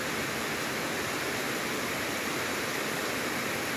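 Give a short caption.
Heavy rain pouring down steadily on open ground, an even hiss that holds at the same level throughout.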